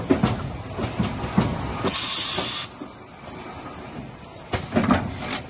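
Automatic inline oil-filling machine running: plastic jerrycans knock and clatter along the slat conveyor and against its stops. A short hiss about two seconds in is followed by a quieter spell, and the clatter starts again near the end.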